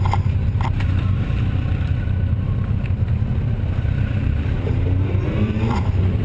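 Touring motorcycle engine running at low speed while the bike is ridden slowly, a steady low hum, with two light clicks about half a second in.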